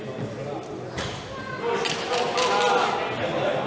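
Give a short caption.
Wheelchair basketball being played in an echoing gymnasium: a basketball bouncing on the wooden court a few times.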